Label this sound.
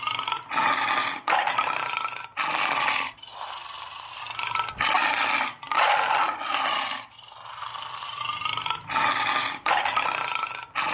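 animal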